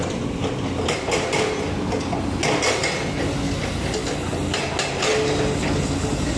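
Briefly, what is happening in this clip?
JCB 220 LC tracked excavator working rock: its diesel engine runs steadily under load while steel bucket and tracks clank and scrape against stone, with repeated sharp metallic knocks.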